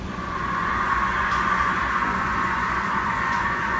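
Audio of a televised dance show playing back faintly, swelling in just after the start and then holding as a steady, even wash with no speech.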